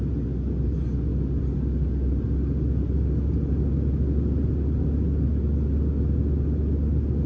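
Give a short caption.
Steady low rumble of an Airbus A319-111's CFM56-5B jet engines and airflow, heard from inside the passenger cabin.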